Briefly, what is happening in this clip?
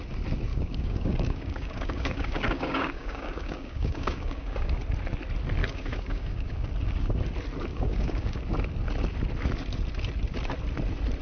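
Wind buffeting the microphone in a continuous low rumble, over the irregular rattling and knocking of a mountain bike rolling fast over a rough, rocky dirt trail.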